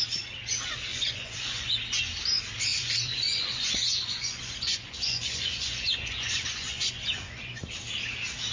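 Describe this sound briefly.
A flock of budgerigars chattering and warbling continuously, a dense mix of quick chirps and trills, over a faint low steady hum.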